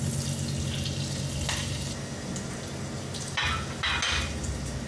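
Sage leaves frying in bubbling melted butter in a stainless steel saucepan, a steady sizzle as the leaves crisp. A few sharp clinks against the pan come once near two seconds in and three times close together at about three and a half to four seconds.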